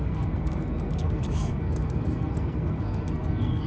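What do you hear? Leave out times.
Steady outdoor background noise, mostly low.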